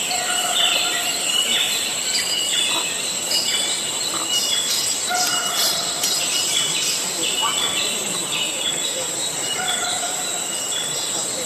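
Forest ambience: many short bird chirps and calls over a steady, high insect drone.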